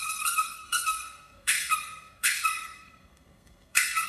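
Squeaky toy squeezed over and over: a warbling run of high squeaks, then single squeaks each fading away, about one a second, and two quick ones near the end.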